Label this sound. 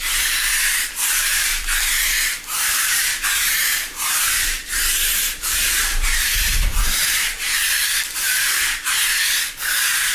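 rubbing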